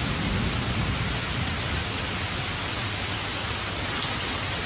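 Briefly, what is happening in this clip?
Steady rain falling, with several deep rumbles over it.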